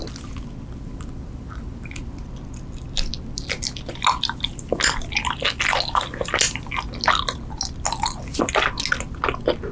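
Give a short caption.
Close-miked chewing of Trolli spider-shaped gummy candy: many quick, irregular mouth clicks and squishes.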